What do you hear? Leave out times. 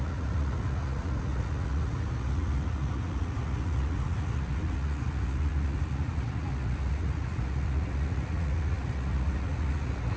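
Tour boat's engine running steadily with a heavy low rumble and a hiss over it.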